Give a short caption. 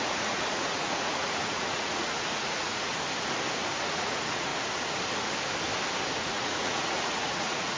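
Waterfall plunging into a pool: a loud, steady rush of falling water.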